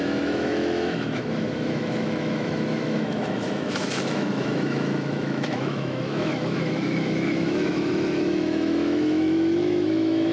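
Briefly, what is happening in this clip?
A 115cc single-cylinder four-stroke engine of an Aveta Ranger Cub Cross 115 motorcycle running under way.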